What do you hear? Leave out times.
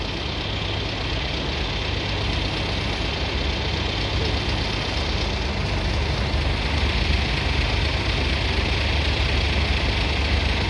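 Steady low diesel engine hum from a lorry idling at the crossing barrier and an approaching train, growing gradually louder as the train draws near.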